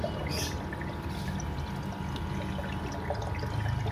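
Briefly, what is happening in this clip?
Water pouring and trickling steadily in a fish tank, over a low hum and a faint steady whine.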